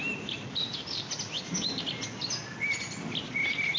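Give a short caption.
Wild songbirds calling.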